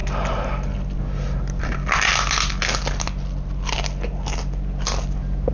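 Kerupuk (Indonesian puffed cracker) bitten with a loud crunch about two seconds in, followed by several shorter crunches as it is chewed.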